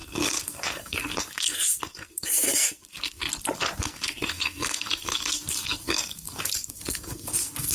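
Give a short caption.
Close-miked eating: wet, crunchy chewing and biting of sauce-coated fried chicken and spicy cream noodles, dense and continuous.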